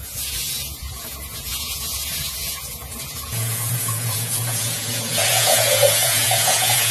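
Water rushing steadily from a handheld shower head being sprayed over a cat, getting louder about five seconds in. A steady low hum joins about three seconds in.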